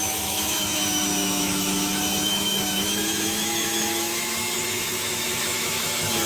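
Bosch GSB 120-LI 12 V cordless drill/driver running under load, driving a long 11 cm screw into wood without a pilot hole. It makes a steady motor whine with gearbox noise that cuts off suddenly near the end as the screw seats.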